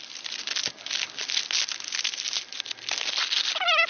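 Brown kraft packing paper crinkling and tearing as it is unwrapped and pulled off parts, in irregular rustles and crackles. A short wavering pitched sound comes near the end.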